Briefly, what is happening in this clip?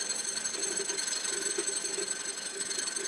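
Hand file rasping over the edge of a steel bracket held in a bench vise, in quick back-and-forth strokes.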